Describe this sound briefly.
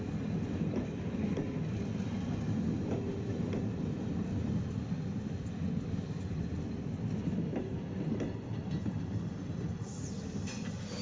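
A train of stainless-steel passenger coaches rolls slowly past at close range, wheels rumbling with occasional clicks over the rail joints.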